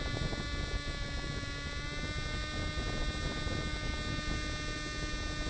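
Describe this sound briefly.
Powered paraglider trike's engine and propeller running steadily in flight, with rushing air.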